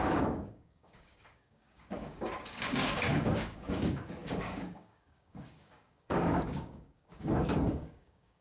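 Wooden boards banging and scraping as old framing is pried and pulled out of a window opening: a sharp bang right at the start, a longer stretch of knocking and scraping, then another sharp bang and a shorter clatter near the end.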